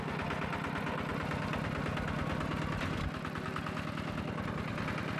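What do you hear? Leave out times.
Kubota RT140 walk-behind tractor's single-cylinder diesel engine running steadily as it works a rice paddy on steel cage wheels.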